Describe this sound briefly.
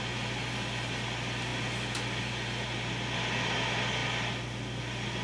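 Steady low electrical hum under a hiss of room noise.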